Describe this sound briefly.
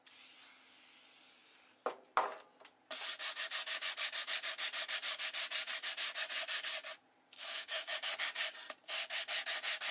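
Sandpaper on a hand sanding block scrubbed rapidly back and forth along a rusty steel bow saw blade lubricated with WD-40, taking the rust down to bare metal. It comes in long runs of quick, even strokes with a few short pauses between them.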